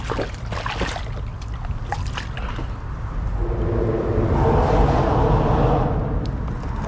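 Water splashing and slapping in short bursts as a hooked sheepshead is held at the waterline beside a paddleboard, over a steady low rumble of traffic on the bridge overhead. A steady hum sets in about three and a half seconds in and fades near the end.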